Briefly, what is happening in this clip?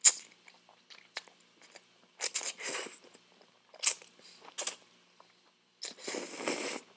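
Close-miked eating of Jollibee spaghetti: noodles slurped off a fork and chewed, with irregular wet mouth smacks.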